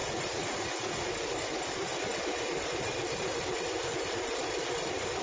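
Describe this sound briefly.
Horizontal band sawmill running, its blade sawing lengthwise through a large green ironwood log: a steady, mostly high-pitched noise.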